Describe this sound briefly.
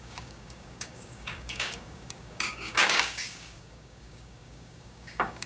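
Small metal clicks and clinks as a hex key works the set screw and the knob is taken off a micrometering valve's stainless steel stem.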